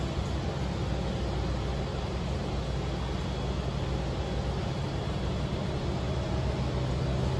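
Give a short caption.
Inside a moving city transit bus: the engine and drivetrain run steadily with tyre and road rumble. The engine note rises and falls a few times as the bus changes speed.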